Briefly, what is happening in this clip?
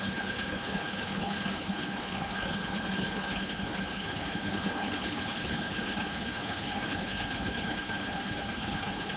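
Drum sander running steadily, its motors and sanding drum giving a constant hum with a few steady whining tones.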